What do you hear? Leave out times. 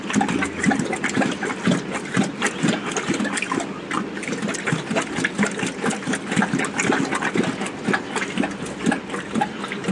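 Asiatic lions lapping water from a stone tank.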